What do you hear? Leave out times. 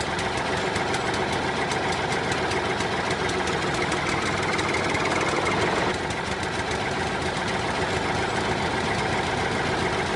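Engine running steadily with a fast, even knocking beat, the sound given to a toy crawler truck as it tows a stuck toy tractor on a chain.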